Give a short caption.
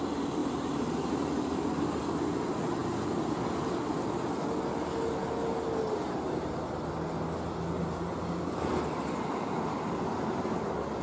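Heavy diesel truck engine pulling away and accelerating, its pitch rising and falling as it works up through the gears, over steady tyre and road noise. The main source is a Hino Ranger FM 285TH tractor hauling an LPG tank semi-trailer.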